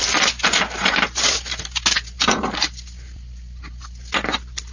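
Clinks and rustles of small electrical parts being handled, ceramic lamp sockets and their wires. The handling is busiest in the first three seconds, then quiets to a single click near the end, over a steady low hum.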